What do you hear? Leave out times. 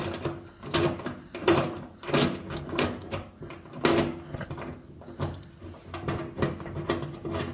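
Hand ratchet clicking in repeated strokes while backing out fender bolts, over a steady low hum.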